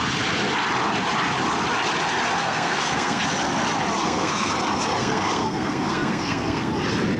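Avro Vulcan XH558's four Olympus jet engines, loud and steady as the bomber flies low past.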